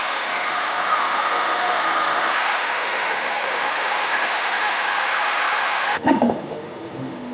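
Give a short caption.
Table saw running and cutting a small piece of wood held in a sliding jig against the fence.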